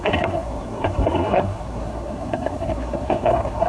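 Light, scattered knocks and rustles of an MDF workpiece with a paper pattern being set down and shifted by hand on a scroll saw's metal table, over a faint steady hum. The saw is not running.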